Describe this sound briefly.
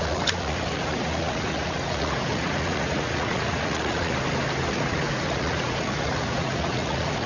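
Shallow creek water running over a rocky riffle, a steady rushing flow.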